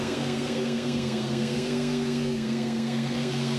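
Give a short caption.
Mini rod pulling tractor's engine running hard under load as it drags the weight-transfer sled, holding a steady pitch.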